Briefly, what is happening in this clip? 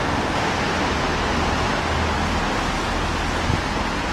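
Steady, even hiss of a rainy street: rain and car tyres on wet road.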